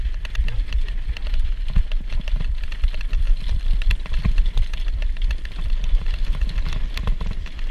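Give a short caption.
Mountain bike riding down icy, snowy cobbles: a dense run of irregular clicks and rattles from the bike and its tyres on the rough surface, over a steady low wind rumble on the action camera's microphone.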